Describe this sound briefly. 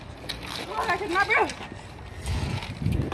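Children's voices calling and shouting some way off during outdoor play.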